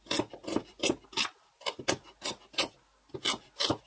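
Steel meat cleaver chopping through a carrot onto a wooden cutting board: a quick run of sharp chops, about three or four a second, with a short pause just before halfway.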